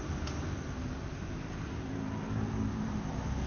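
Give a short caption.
Road traffic going by: a steady wash of vehicle engine and tyre noise with a low engine hum that shifts as vehicles pass, and a couple of brief clicks.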